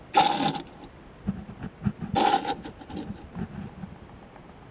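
Two short scrapes, about two seconds apart, as a diecast NASCAR stock car is turned around by hand on a tabletop.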